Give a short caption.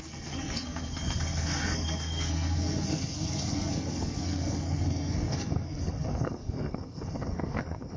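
Fishing boat's engine and net-hauling machinery running with a steady low hum while hoisting a net full of jellyfish aboard.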